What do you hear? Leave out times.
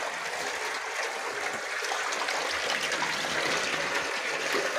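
A steady stream of water pouring from a plastic pipe and splashing into a shallow concrete fish pond.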